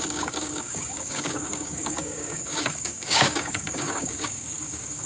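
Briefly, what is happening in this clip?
Steady high-pitched insect drone from the riverside forest, with small wet clicks and patter as a longline is hauled in hand over hand over the boat's bow.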